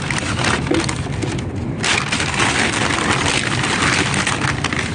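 Brown paper bag rustling and crinkling as a hand rummages inside it, irregular and busier from about two seconds in.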